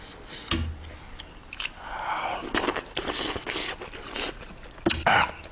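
Close-miked eating: a spoon scraping up rice and kimchi stew, then chewing of the mouthful. Two sharp, loud clicks come near the end.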